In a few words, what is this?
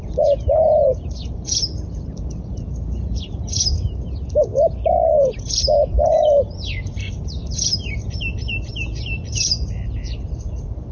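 dove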